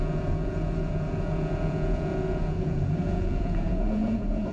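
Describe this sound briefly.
Dacia Logan Cup race car's engine heard from inside the cabin at racing speed, its revs climbing and falling through the gears.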